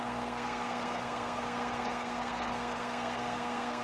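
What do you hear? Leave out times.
A steady electrical hum with several fixed tones over a constant hiss: the background noise of the recording, with nothing else happening.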